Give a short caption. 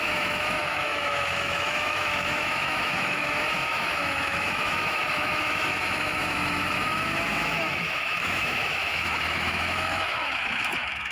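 Millat Massey Ferguson 375 tractor's four-cylinder diesel engine running steadily under load as its front blade pushes soil, its note wavering and easing off briefly a few times.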